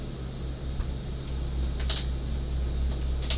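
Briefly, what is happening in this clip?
Steady low drone of an ambulance's running engine and ventilation, heard inside the patient compartment.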